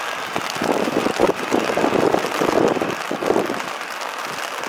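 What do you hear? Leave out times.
Airbus A320-family airliner's jet engines at takeoff power: a rough, crackling roar that swells and fades irregularly.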